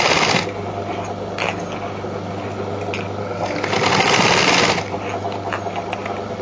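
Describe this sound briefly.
Mona sewing machine running in four short bursts of stitching.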